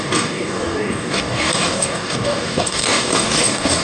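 A fabric backpack being grabbed and tugged at: rustling, with a few sharp knocks and clicks clustered about three seconds in.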